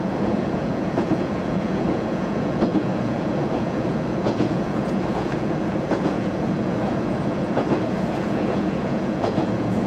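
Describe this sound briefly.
Kantō Railway KiHa 350 diesel railcar under way, heard from inside the cab. The old DMH17 diesel engine drones steadily under wheel and rail-joint clickety-clack, with sharp clicks scattered through.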